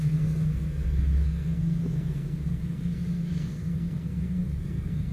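Cable car cabin running up its ropes just after leaving the valley station: a steady low hum with a deeper rumble underneath.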